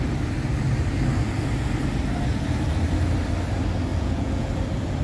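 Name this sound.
tram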